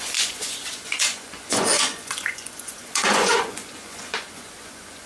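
Short kitchen handling noises: powdered dashi shaken from a stick packet into a saucepan, with several light clicks and rustles and one louder scraping clatter a little past three seconds in as the pot is shifted on the gas burner grate.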